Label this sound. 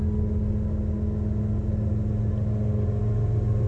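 diesel locomotive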